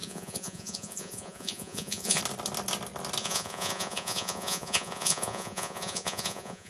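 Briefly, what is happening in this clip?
Tap water running from a faucet into a sink and splashing over hands as they wash a small animal under the stream.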